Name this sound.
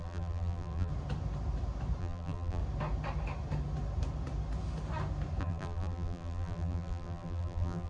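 back patting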